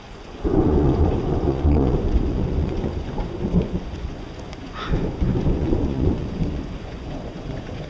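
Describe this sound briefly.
Thunder.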